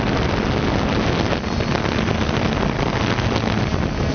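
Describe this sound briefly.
3DR Solo quadcopter's electric motors and propellers running with a steady hum, heard from the camera mounted on the drone, with wind rushing over the microphone.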